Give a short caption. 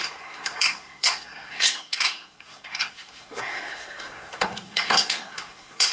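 Wrench clicking and clinking on metal as the flange bolts of a newly fitted hot-water circulator pump are tightened, in irregular runs of sharp clicks with some ringing metal clinks.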